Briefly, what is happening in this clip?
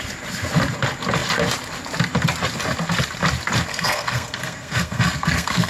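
A catch of live blue crabs and fish being shaken out of a plastic jerry can onto a sack.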